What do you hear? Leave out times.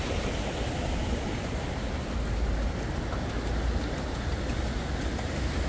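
Steady rushing of running water from a small stream and water wheel.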